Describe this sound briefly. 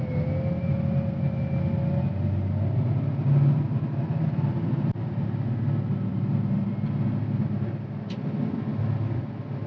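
CAT 950GC wheel loader's diesel engine running steadily while it drives and pushes snow, heard from inside the cab, with a faint whine that wavers in pitch.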